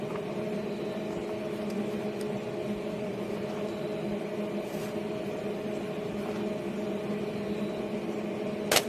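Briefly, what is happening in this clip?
Hobart Handler 120 flux-core MIG welder humming steadily.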